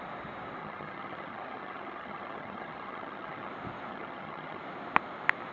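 Water rushing at a canal lock, a steady even hiss, with two sharp clicks close together near the end.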